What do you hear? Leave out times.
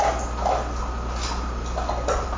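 A dog eating dog food from a metal bowl.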